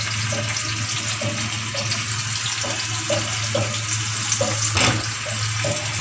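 Steady sizzle of sliced onions frying in hot oil, with a spoon working yogurt into spice-coated chicken on a plate and one sharp knock about four and a half seconds in.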